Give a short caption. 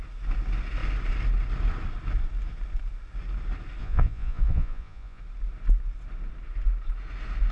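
Mountain bike descending a rough dirt trail at speed, heard from a camera on the rider: wind buffeting the microphone, with the bike rattling and knocking over bumps.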